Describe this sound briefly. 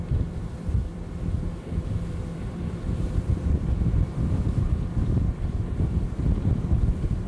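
Twin Yamaha 115 outboard motors running hard on a top-speed run, winding up toward about 6,000 rpm, with heavy wind buffeting on the microphone and the rush of the hull and wake.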